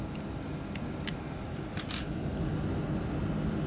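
Small sharp plastic clicks from a fingertip pulse oximeter's housing and clip being handled and pulled apart: a few light clicks, then a sharper one near the end. A steady background hum runs underneath.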